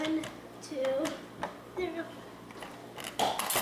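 A quick cluster of hard plastic clicks and rattles about three seconds in: the Trouble game's Pop-O-Matic dome being pressed and the die clattering inside it. Children's voices before it.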